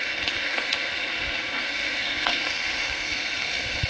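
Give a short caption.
Machete chopping raw chicken on a wooden log chopping block: sharp single chops at irregular intervals, some in quick clusters, about seventeen in all.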